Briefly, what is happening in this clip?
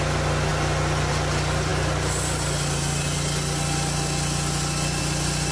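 Hudson Oscar 336 portable band sawmill running steadily under its engine.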